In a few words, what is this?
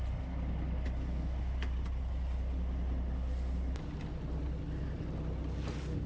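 boat engine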